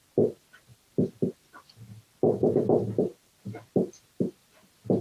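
Writing on a board: a series of short taps and strokes as numbers or dots are put down one after another, bunched closely about two and a half seconds in.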